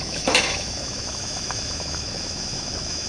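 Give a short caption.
Thick red fruit puree bubbling in an aluminium pot over a gas burner.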